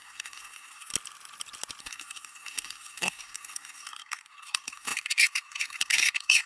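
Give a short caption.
Light metallic clicks and scrapes of a flat-blade screwdriver and needle-nose pliers prying spot-welded nickel strips off the ends of 18650 cells in a battery pack.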